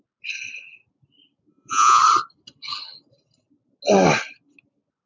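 A man breathing hard through a rotating side plank: a series of short, forceful exhales about a second apart. The loudest, about three and a half seconds in, is voiced like a grunt.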